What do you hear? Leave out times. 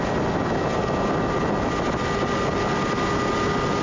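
Motorcycle engine running at a steady cruise under a loud, steady rushing noise.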